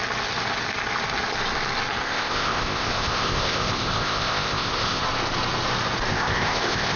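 Leafy greens sizzling as they are stir-fried in a nonstick frying pan over a gas flame, with a few light taps of a wooden spatula against the pan. The sizzle grows louder for the last couple of seconds.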